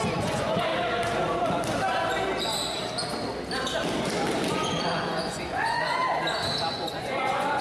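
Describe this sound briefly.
Basketball dribbling on a hard indoor court, mixed with players and spectators calling and shouting, all echoing in a large hall.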